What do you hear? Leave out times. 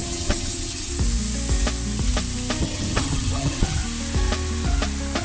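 Minced garlic and bird's eye chilies sizzling in hot oil in a nonstick wok, with a spatula stirring and scraping in many small clicks.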